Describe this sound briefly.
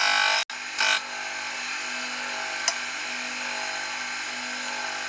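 Homemade tool and cutter grinder running steadily while its wheel regrinds the teeth of a rotabroach cutter, with louder grinding rasps as the wheel touches the steel.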